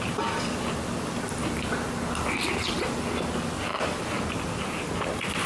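Someone eating watermelon with a metal spoon: soft scoops into the juicy flesh and quiet chewing, with a few short clicks and scrapes, the sharpest about four seconds in.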